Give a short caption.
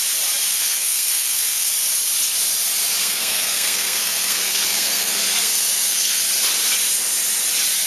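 Flip-top cap closing machine running: a steady hiss with a low hum underneath and faint, rapid clicking.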